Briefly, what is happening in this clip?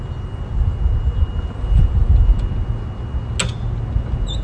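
Beehive lift being handled and rocked back upright with a loaded hive on it: low rumbling movement noise.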